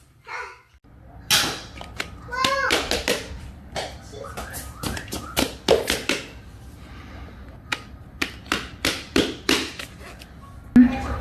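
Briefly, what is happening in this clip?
Thick cardboard jigsaw puzzle pieces being set down, slid and pressed into place on a wooden floor: an irregular run of sharp taps and clicks.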